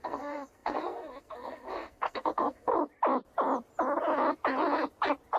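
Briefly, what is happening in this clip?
Squirrel chattering.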